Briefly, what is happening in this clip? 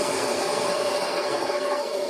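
Cordless drill with a brad point bit boring out a wooden dowel pin in a chair joint.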